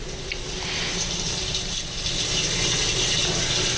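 Water running steadily into the empty tank of an Auto-Chlor AC-44 conveyor dish machine, splashing down its stainless steel walls as the fill solenoid opens on start-up, growing slightly louder.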